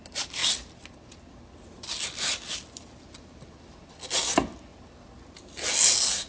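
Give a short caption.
Chef's knife chopping mango into small cubes on a wooden cutting board.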